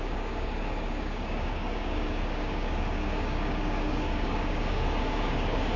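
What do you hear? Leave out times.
WAG-5 electric locomotive drawing slowly nearer along the platform: a steady hum with rumble from the running gear, growing gradually louder as it closes in.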